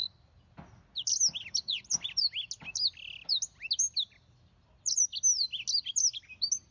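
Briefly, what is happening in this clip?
Black-throated canary singing.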